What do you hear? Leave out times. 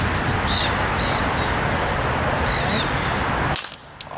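Steady wind-like rumble.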